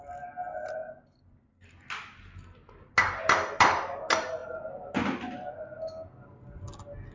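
Hero Splendor cylinder head being fitted onto the engine: a quick run of four sharp metal knocks about two and a half seconds in, with softer clunks before and after as the head goes down over its dowels and gasket.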